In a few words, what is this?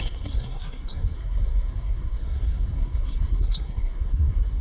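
bird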